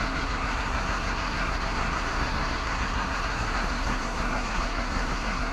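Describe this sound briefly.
Plasma cutter cutting through the steel truck body: a loud, steady hiss, with an engine running under it in an even pulse.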